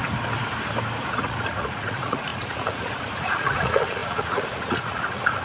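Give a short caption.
Sugar and water being stirred in a plastic bucket with a wooden stick: a steady sloshing and swishing of liquid, with occasional light knocks.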